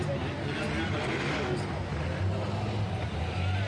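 Race cars' engines running on the track as a steady low drone, growing louder about two and a half seconds in, under the chatter of nearby spectators.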